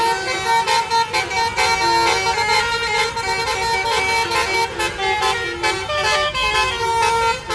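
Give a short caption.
Telolet bus horn: a set of electric trumpet horns playing a fast, stepping, repeated tune.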